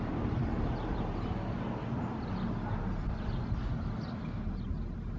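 Small narrow-gauge steam locomotive running slowly toward the listener, a low steady rumble with no sharp beats.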